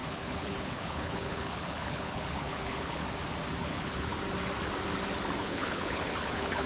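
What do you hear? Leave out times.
Shallow mountain stream rushing over pebbles and small cascades: a steady wash of running water.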